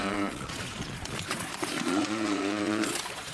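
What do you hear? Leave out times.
Pool water splashing and sloshing as spotted seals swim and surface.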